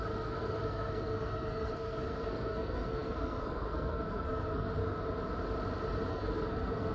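Voyager recording presented as the sound of Neptune: spacecraft data turned into audio, heard as a steady rumbling drone with a few held tones above it, unchanging throughout.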